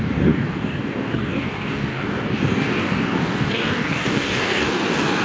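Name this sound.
ocean waves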